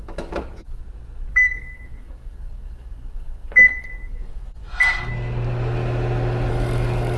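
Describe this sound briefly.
Microwave oven being set and run: three short keypad beeps.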